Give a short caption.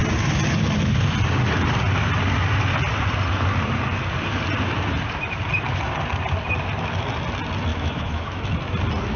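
Bachmann 2-8-2 Mikado model train and its passenger cars running along the track: a steady whirr of motor and rolling wheels.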